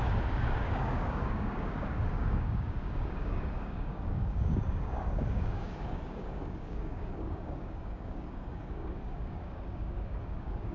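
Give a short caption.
Road traffic noise from slow, queuing cars.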